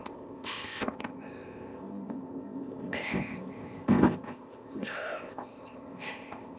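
Fishing reel being cranked under load while fighting a fish, its gears whirring in short spells, with a quick run of clicks at the start and a low hum underneath.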